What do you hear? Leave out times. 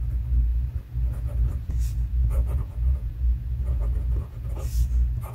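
Diplomat Magnum's steel Jowo fountain pen nib scratching lightly across smooth Clairefontaine paper while cursive is written: a run of faint short pen strokes over a low steady hum.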